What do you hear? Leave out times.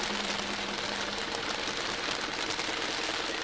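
An engine running steadily at idle, a constant hum, over a steady hiss of rain.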